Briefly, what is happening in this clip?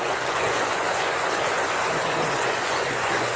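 Shallow river flowing: a steady, even sound of running water.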